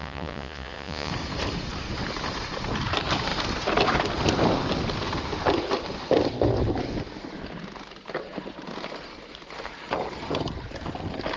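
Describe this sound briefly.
Wind rushing over an action camera's microphone, mixed with tyre noise and irregular knocks and rattles from an Orbea Wild FS electric mountain bike running down a rough dirt trail.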